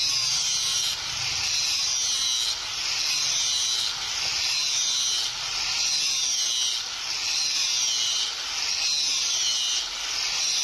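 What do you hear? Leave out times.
Electric angle grinder with an abrasive disc grinding a spring-steel blade.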